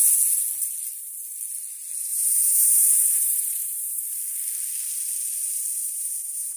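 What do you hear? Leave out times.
Small waves washing up a pebble beach, the foam running over the stones in a high, hissing wash.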